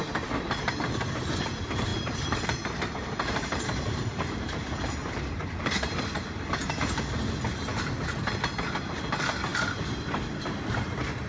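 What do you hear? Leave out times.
A train of empty logging railway cars rolling steadily past, steel wheels clicking over the rail joints with a continuous rumble and irregular clanks.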